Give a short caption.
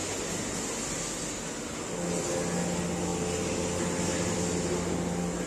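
Hartford VMC-1600A CNC vertical machining center running, a steady machine noise with several hissing bursts.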